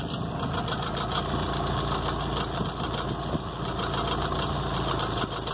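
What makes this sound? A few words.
truck engine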